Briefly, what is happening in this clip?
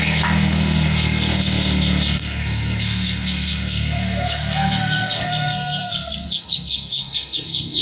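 Chickens clucking.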